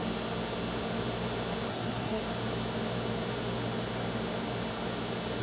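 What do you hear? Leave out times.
Steady mechanical hum at a constant pitch, like a running air-conditioning unit or fan.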